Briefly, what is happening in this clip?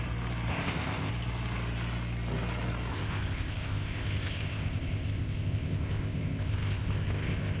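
Mini excavator's diesel engine running steadily under load while its hydraulic drum mulcher spins and grinds through brush and saplings.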